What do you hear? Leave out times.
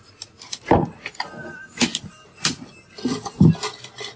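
Irregular sharp clicks and knocks as the laptop's bottom cover is pressed and snapped into place along its edges and the laptop is handled on the desk.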